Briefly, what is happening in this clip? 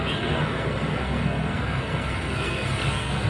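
A steady low mechanical hum.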